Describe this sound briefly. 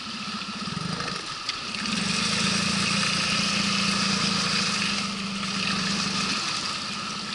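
Outboard motor with a water-jet unit driving an inflatable boat upstream over shallow riffles.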